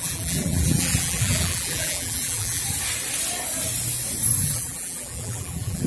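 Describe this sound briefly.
Cars driving past on a rain-soaked road, their tyres hissing through the surface water over a low traffic rumble.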